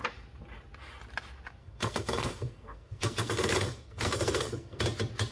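Oliver No. 9 typewriter's mechanism clicking rapidly in four short rattling bursts, starting about one and a half seconds in, as a sheet of paper is rolled into the platen.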